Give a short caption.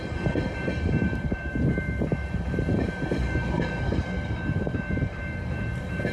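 GO Transit bilevel passenger coaches rolling past close by as the train slows to a stop.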